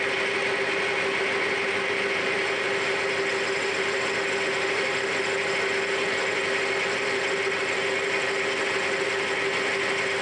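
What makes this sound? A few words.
lathe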